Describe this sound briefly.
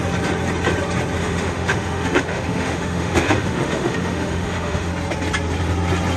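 Bobcat compact track loader's diesel engine running steadily while its hydraulic auger drills a footing hole.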